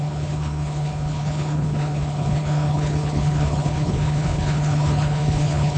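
Small outboard motor running at steady cruising speed with the boat under way, its pitch and loudness holding constant.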